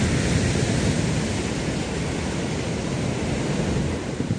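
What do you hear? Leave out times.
Sea surf washing against the shore, swelling and easing, with wind buffeting the microphone.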